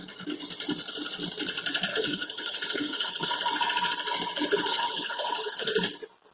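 Sewing machine running at a steady speed, stitching through layers of towel and cotton fabric, with rapid even needle strokes; it starts just after the beginning and stops abruptly about five and a half seconds in.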